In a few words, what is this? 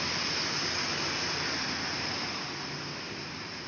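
aquarium filter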